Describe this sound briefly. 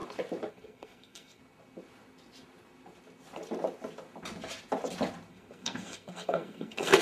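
Two kittens play-fighting: scuffling, paws scrabbling and bumping on a shaggy rug and wooden floor in irregular bursts.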